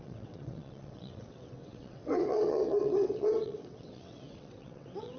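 A dog barking in a short, quick run about two seconds in, louder than everything else.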